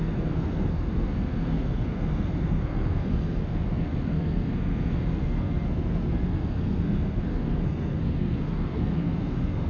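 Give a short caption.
Large car ferry under way: a steady low drone from the ship's engines and machinery, with a constant low hum and a rushing noise that does not change.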